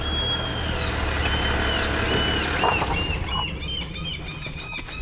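SUV engine idling with a low steady hum, while birds chirp with many short, high whistles over it.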